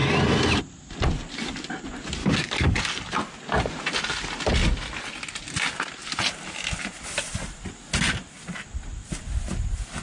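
A car's loose front seat being pulled out through the door opening and handled: a loud scrape and rustle at first, then scattered knocks and thunks as it is moved about.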